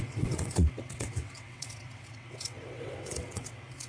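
Copper Lincoln wheat pennies clicking as they are picked up, shuffled and set down one by one: a quick run of sharp little clicks, the loudest a little under a second in, then a few scattered single clicks.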